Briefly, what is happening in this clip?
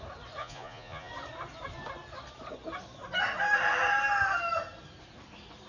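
A flock of chickens clucking as they feed.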